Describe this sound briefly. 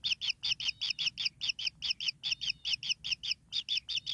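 White-throated kingfishers at their nest burrow chirping.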